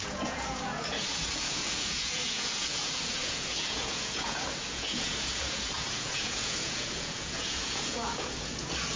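Bánh khọt batter frying in oil in multi-cup pans: a steady sizzle, with a few faint clicks.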